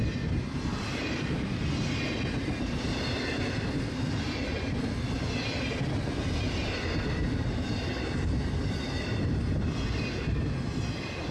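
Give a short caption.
BNSF intermodal freight train's loaded container and trailer cars rolling past close by, a steady heavy rumble and rail clatter of the wheels with a high, wavering whine over it.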